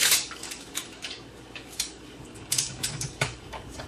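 Plastic screw cap of a bottle of barbecue sauce being twisted and worked open: scattered sharp clicks and ticks, with several in quick succession near the end.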